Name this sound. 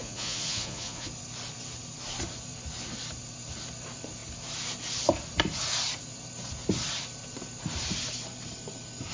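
rag wiping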